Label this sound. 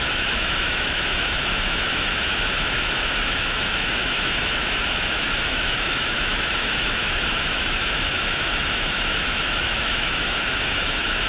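stream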